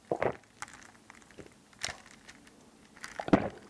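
Water being drunk from a thin plastic cup close to the microphone: a few separate swallowing and small crackling sounds from the cup, the loudest about three and a half seconds in.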